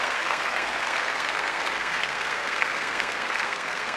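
Large audience applauding steadily, a dense patter of many hands clapping that gradually dies down.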